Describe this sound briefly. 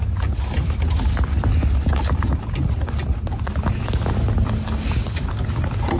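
A young rabbit chewing dry hay: many small, quick crunching clicks over a low rumble.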